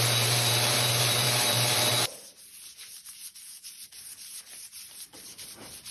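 Random orbital sander running on a solid oak tabletop, a steady whir with a low hum, that cuts off suddenly about two seconds in. After it come faint repeated swishes of a paintbrush spreading finish over the bare oak.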